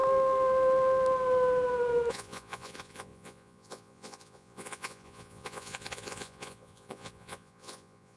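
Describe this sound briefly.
A wolf howling: one long howl.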